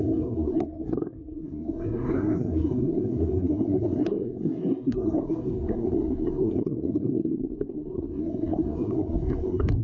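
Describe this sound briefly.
Underwater sound picked up by a submerged camera: a steady, muffled low drone with water swishing and gurgling, and a few sharp clicks scattered through it.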